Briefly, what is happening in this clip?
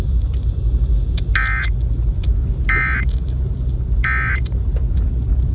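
Emergency Alert System broadcast heard through a small Midland weather radio's speaker.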